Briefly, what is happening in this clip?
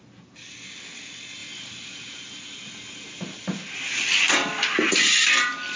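A homemade Rube Goldberg machine built from toys running.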